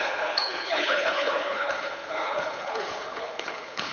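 A futsal ball being kicked and bouncing on a wooden sports-hall floor, several sharp thuds, with players calling out, all echoing in the large hall.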